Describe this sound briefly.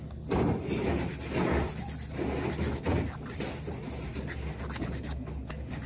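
Emery board rubbing back and forth across fingernails as they are filed down, a steady quiet scraping.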